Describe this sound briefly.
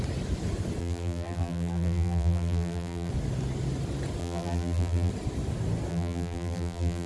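Surf washing onto a sandy beach, mixed with a heavy, uneven low rumble of wind on the microphone. Faint voices can be heard in the distance.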